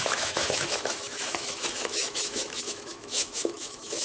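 Plastic-covered diamond painting canvas rustling and crinkling as it is rolled up by hand, in quick irregular crackles.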